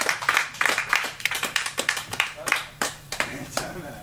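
Sparse clapping from a small audience: a handful of people's separate, irregular claps that die away shortly before the end.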